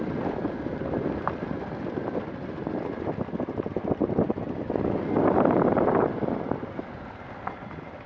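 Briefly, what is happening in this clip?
Wind buffeting the microphone of a phone carried on a moving motorcycle on a rough dirt road, with the bike's engine running underneath. The rushing swells into louder gusts several times, and there are a few sharp knocks.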